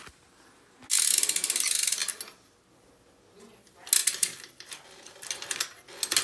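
Fat-tire BMX bike's rear hub freewheeling with a rapid ratcheting click for about a second and a half as the wheel turns, then shorter bursts of clicking near the middle and toward the end.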